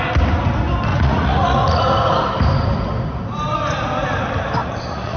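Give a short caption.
A basketball bouncing on a wooden gym floor during play, with players' voices calling out at intervals, echoing in a large indoor hall.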